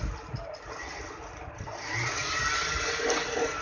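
Usha Janome Lotus sewing machine running its bobbin winder to fill a bobbin with thread, its handwheel clutch released so that only the winder turns. A steady whir with a faint whine starts about halfway through, after a few light handling knocks, with one sharp click near the end.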